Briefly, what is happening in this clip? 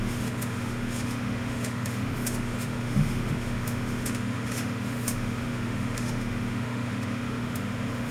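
Trading cards and plastic card holders being handled: scattered small clicks and plastic rustles as cards are sorted and slid into sleeves and rigid toploaders.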